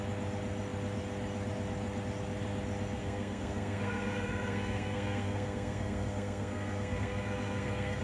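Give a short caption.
Steady low electrical hum of high-voltage substation equipment, an unchanging drone with a stack of overtones.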